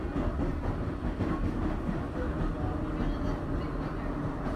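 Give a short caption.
Hakone Tozan Railway Moha 1 electric railcar standing with its equipment running.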